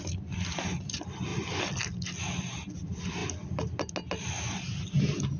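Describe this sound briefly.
Metal tin can of wet dog food being knocked and scraped against the food in a plastic bowl to empty it: scattered clicks and scrapes.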